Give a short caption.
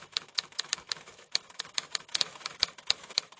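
Typewriter-like clacking.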